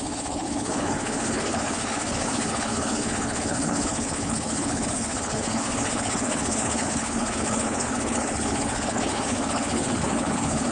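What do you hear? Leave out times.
Lombardini 5LD-825-2 two-cylinder air-cooled diesel of a BJR F 3800 compact tractor running steadily under load while pulling a box blade over a dirt track.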